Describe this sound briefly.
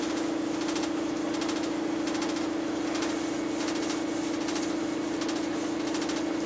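A rag wet with WD-40 rubbed by hand along a metal lathe bed in repeated back-and-forth strokes, over a steady low hum.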